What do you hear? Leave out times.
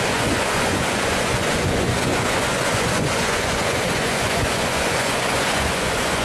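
Small surf waves breaking steadily onto the shore, with wind buffeting the microphone.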